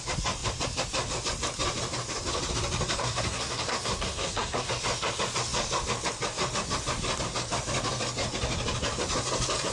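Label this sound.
steam locomotive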